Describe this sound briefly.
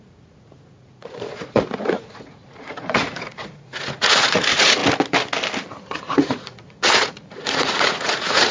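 Paper shoe wrapping crinkling and rustling as it is handled and pulled back inside an opened cardboard shoebox.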